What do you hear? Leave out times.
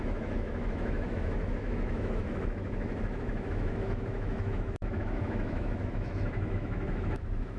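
Cat Lexion combine harvester running under load while cutting soybeans, a steady drone of engine and threshing machinery heard inside the cab.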